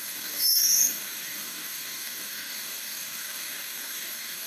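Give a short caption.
Steady hiss of a glassworking bench torch flame burning.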